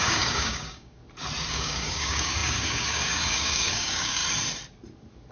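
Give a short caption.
Electric model train locomotive running loudly along its track, a steady motor whir with wheel rumble.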